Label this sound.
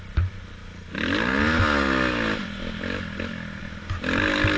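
ATV engine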